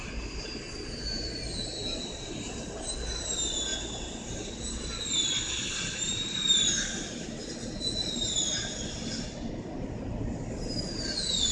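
Steel train wheels squealing on the rails in high tones that slide downward again and again, over a steady low rumble of the train.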